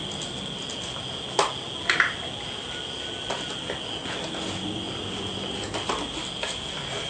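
Scattered clicks and taps of hands handling a small plastic remote-control toy car and its packaging, the loudest pair about two seconds in, over a steady high-pitched trill.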